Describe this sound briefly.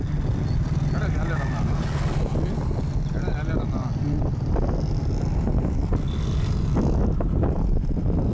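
Motorcycle engine running under way, largely covered by a loud, steady rumble of wind buffeting the microphone while riding.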